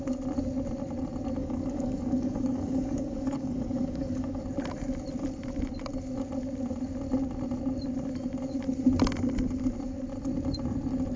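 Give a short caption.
Bicycle being ridden along a dirt trail: a steady hum over a low rumble, with scattered sharp clicks and knocks from the bike going over bumps.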